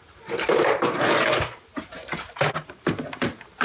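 A burst of rustling and handling noise, then several short sharp knocks and clicks near the end.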